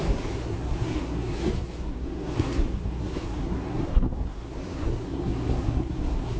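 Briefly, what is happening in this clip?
Open motorboat running at speed: a steady engine drone under heavy wind buffeting the microphone, with water rushing and splashing against the hull in irregular surges.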